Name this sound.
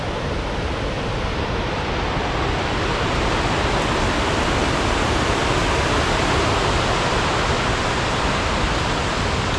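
stream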